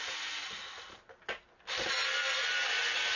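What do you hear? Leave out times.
Cordless drill-driver backing screws out of a plastic control-box housing, its motor whining in three runs.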